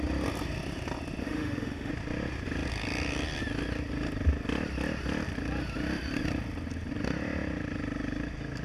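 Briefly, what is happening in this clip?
Off-road motorcycle engine running at low trail speed, heard from on board the bike, with knocks and rattles from the bike over rough ground.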